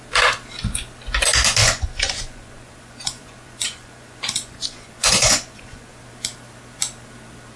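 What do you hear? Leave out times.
Computer keyboard keys and mouse buttons clicking: irregular sharp clicks, some single and some in quick clusters of a few, over a faint steady hum.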